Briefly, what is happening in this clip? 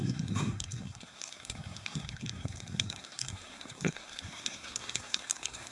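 Water heard through an underwater camera.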